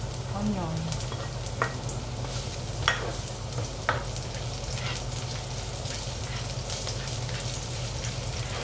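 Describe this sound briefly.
Sliced onion, ginger and garlic sizzling steadily in hot oil in a nonstick wok while being stirred with a spoon.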